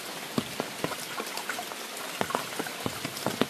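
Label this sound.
rain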